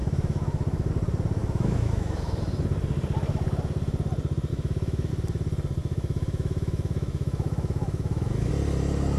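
Bajaj Dominar's single-cylinder engine running while the bike is ridden, a steady fast pulse, with a brief lull about two seconds in.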